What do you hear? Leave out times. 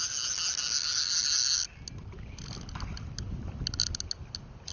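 Fly reel's ratchet drag spinning fast as a hooked trout takes line.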